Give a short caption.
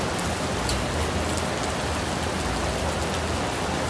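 Steady rain falling.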